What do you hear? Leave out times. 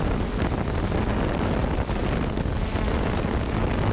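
3DR Solo quadcopter's motors and propellers running steadily, with a low hum that fades in and out and a faint high whine. Wind rushes over the microphone of the camera slung beneath the drone.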